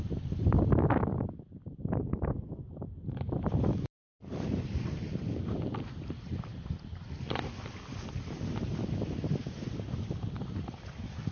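Wind buffeting the microphone in gusts, strongest at first. The sound cuts out completely for about half a second a little before halfway, then the wind noise carries on more steadily.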